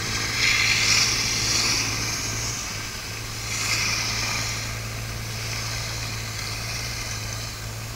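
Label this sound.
skis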